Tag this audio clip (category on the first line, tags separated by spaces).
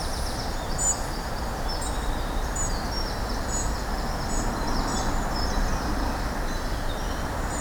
Soundscapes > Nature
artistic-intervention data-to-sound Dendrophone natural-soundscape raspberry-pi sound-installation